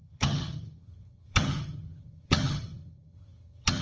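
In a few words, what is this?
hammer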